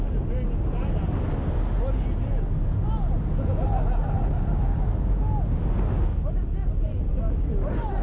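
Steady loud rush of wind and engine noise inside a small jump plane's cabin with its door open, with voices calling out faintly over it.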